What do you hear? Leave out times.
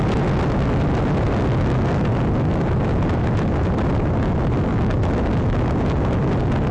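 Loud, steady wind noise buffeting the microphone of a motorcycle dash camera while riding, with the motorcycle's engine running underneath.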